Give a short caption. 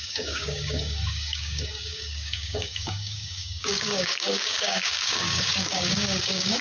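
Potato chunks frying in hot oil in an aluminium pan: a steady sizzle with the clinks and scrapes of a steel ladle turning and lifting them.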